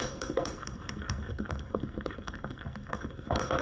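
Metal teaspoon stirring a protein shake in a tall drinking glass, clinking against the glass in quick, uneven taps that come faster and louder near the end.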